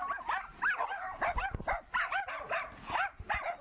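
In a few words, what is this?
dog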